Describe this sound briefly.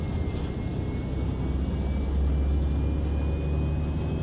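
Interior of a moving city bus: a steady low rumble from the drive and road, swelling at times, with a thin high whine that slowly rises and falls.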